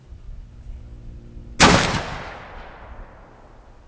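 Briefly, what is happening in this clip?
Ruger Old Army percussion revolver firing a single loud shot.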